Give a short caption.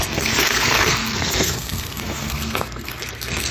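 Foil-lined insulated bubble mailer being cut open with a box cutter and pulled apart.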